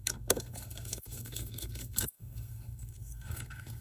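Light clicks and taps of a small Phillips screwdriver and gloved hands against the metal frame of a laptop LCD panel while its mounting screws are taken out, over a steady low hum. The sound cuts out briefly a little past two seconds in.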